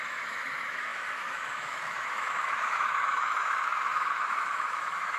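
Diesel engine sound from the sound decoders of N gauge model class 50 and class 47 locomotives, played through their tiny onboard speakers: a steady drone with little bass that grows louder about two and a half seconds in.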